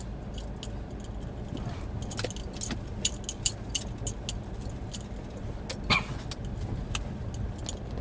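Steady low rumble of a Ford's engine and road noise heard inside the cab, with frequent light metallic jingling and clicking from loose small items rattling as the vehicle rides over the road. There is one louder knock about five and a half seconds in.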